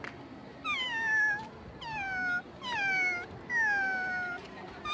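A boy imitating a cat with his mouth: a series of meows about one a second, each falling in pitch.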